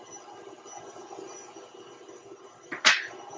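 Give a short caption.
KitchenAid stand mixer with its grinder and sausage-stuffer attachment running, a steady faint hum as it pushes filling through the stuffing tube into a manicotti shell.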